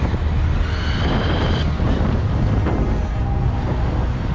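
Wind buffeting the camera microphone with road rumble while riding an electric bike, a steady low rumble throughout. A brief high-pitched whine comes in about a second in.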